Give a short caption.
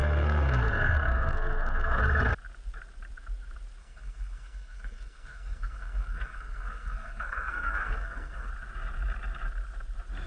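Motorcycle riding at speed, its engine under heavy wind rush on the microphone.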